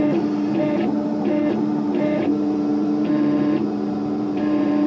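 Stepper motors of a DIY 3D printer singing as the print head lays infill at speed, a string of pitched tones that change every half second or so with each move. A steady low hum runs underneath.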